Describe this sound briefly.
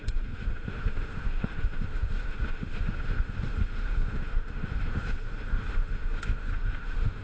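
Trek mountain bike ridden fast over a dirt single track: a constant rumble of tyres and frame over the bumps, with many small knocks and rattles, and wind buffeting the chest-mounted camera's microphone. A steady high tone runs underneath.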